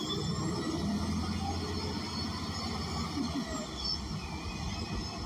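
Interior noise of a transit bus under way: the rear-mounted Cummins Westport L9N natural-gas engine gives a steady low drone over road rumble, heard from inside the cabin.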